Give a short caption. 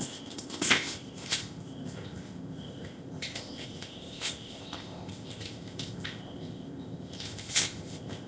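Irregular sharp clicks and light knocks from food preparation at a kitchen counter, over a steady low hum.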